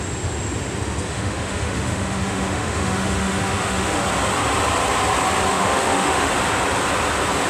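South Western Railway Class 450 Desiro electric multiple unit running past: a steady wheel-on-rail rumble and rushing noise with a low humming tone, growing slightly louder about halfway through.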